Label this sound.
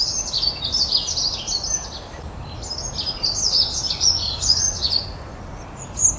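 songbird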